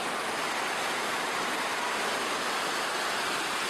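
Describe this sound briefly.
Waterfall water cascading down over rocks: a steady, even rush.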